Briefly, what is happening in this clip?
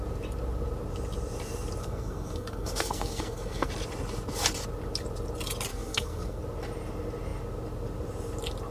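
Cheddar popcorn being chewed with crisp crunches, and the plastic snack bag crinkling as a hand reaches back into it, over a steady low hum.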